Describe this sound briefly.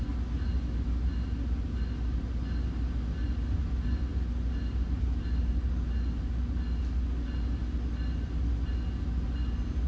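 Commuter train passenger coach running between stations.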